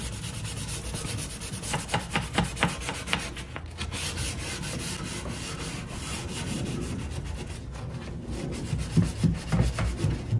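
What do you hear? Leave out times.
150-grit sandpaper rubbed by hand back and forth along the wooden drawer rails of a dresser frame: continuous quick scratchy strokes of scuff sanding, with a few brief breaks.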